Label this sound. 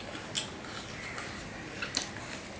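crow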